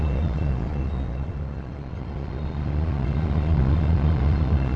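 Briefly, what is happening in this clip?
Freight train rolling on the rails: a steady low rumble of wheels and cars, with faint high squeals now and then.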